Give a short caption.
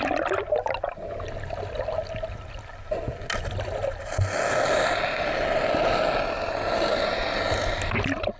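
Water sloshing and gurgling as picked up by an underwater camera.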